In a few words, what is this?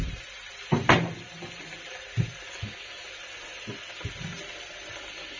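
water tap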